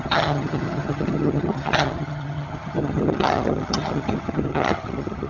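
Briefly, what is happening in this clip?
Crawler bulldozer working dirt: a diesel engine running under heavy, grinding track and dirt noise.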